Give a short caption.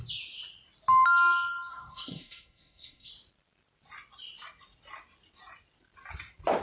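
Printed cotton cloth being handled, folded and smoothed on a cloth-covered table, in soft intermittent rustles.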